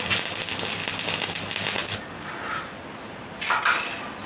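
Stick (arc) welding tack welds on square steel tubing: the arc crackles and spits for about two seconds, then strikes again in a shorter burst about three and a half seconds in.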